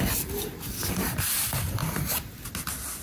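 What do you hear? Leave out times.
A thin steel hand tool rubbing and scraping along the edge of a stitched leather wallet in a series of short, irregular strokes.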